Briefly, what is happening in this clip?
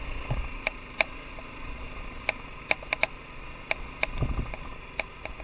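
BMW G 310 GS motorcycle riding slowly over a rough dirt track: constant rattling clicks and knocks as the bike and camera mount jolt over the bumps, above a low single-cylinder engine note.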